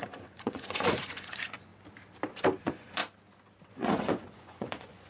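A reel of recording tape being handled on a tape machine: a string of knocks, clunks and scrapes, spaced about a second apart.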